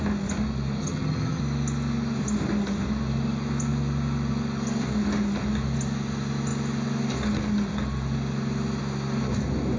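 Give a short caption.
Side-loading garbage truck's diesel engine running at raised revs to drive the hydraulics while its cart tipper lifts and dumps wheeled trash carts into the hopper.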